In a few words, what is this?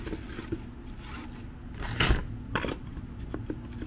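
spoon and jar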